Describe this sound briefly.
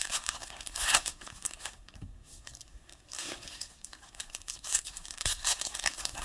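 Foil trading-card pack wrappers being torn open and crinkled by hand, in short, irregular crackling rustles.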